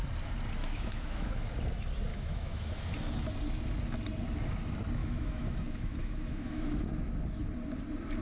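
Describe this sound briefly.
Vehicle driving steadily along a city street.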